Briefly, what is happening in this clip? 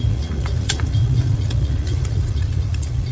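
Low, steady rumble of a car's engine idling, heard from inside the cabin, with a few short clicks.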